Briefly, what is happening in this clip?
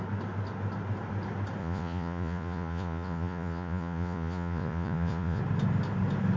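Pencil sketching on paper, over a steady low electrical hum and a faint, regular ticking.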